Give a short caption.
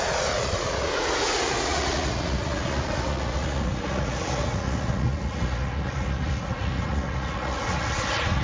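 JetCat P160 turbine of a C-ARF Lightning model jet running during take-off and climb-out.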